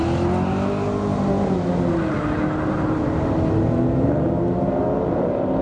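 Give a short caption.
A Pontiac Trans Am and a Honda Civic hatchback revving repeatedly while staging for a drag race, their engine notes climbing and falling again and again.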